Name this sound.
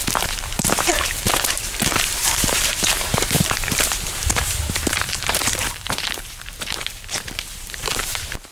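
footsteps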